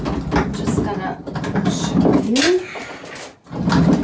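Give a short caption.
Wooden furniture being handled and turned around: an old oak shelf unit scraping and knocking on a work surface, with several sharp wooden knocks.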